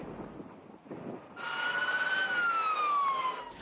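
Police car siren wailing: one slow tone that climbs slightly, then glides down, starting about one and a half seconds in and stopping just before the end.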